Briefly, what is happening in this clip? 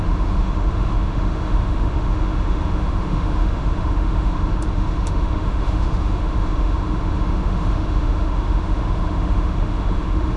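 Steady low rumble of city street traffic, cars and buses idling and crawling in a jam, with a constant hum underneath.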